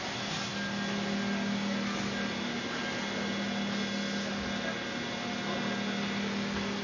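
Haas EC-400PP horizontal machining center cutting with its spindle at about 8,000 rpm under light load and flood coolant spraying, heard through the closed enclosure door: a steady hum over a hiss, with a short burst of higher hiss about three and a half seconds in.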